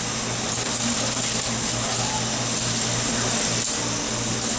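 Room tone: a steady low electrical-sounding hum under a high hiss, with a few faint clicks, about three of them.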